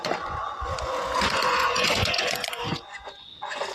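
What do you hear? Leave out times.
Scale RC crawler trucks crawling over dry leaves, twigs and rock.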